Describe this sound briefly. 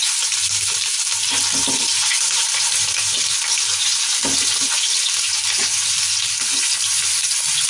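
Stuffed bitter gourds sizzling in hot oil in a frying pan, with scattered crackles as they are laid into the pan one by one.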